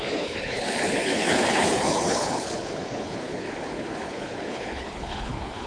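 Small waves breaking and washing up the sand, one wash swelling louder a second or two in, with wind on the microphone.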